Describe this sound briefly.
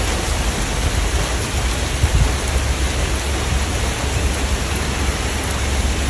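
Steady rain: an even hiss of falling water with a low rumble underneath.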